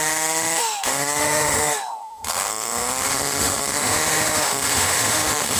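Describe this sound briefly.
A two-stroke gasoline chainsaw ripping lengthwise along a timber plank.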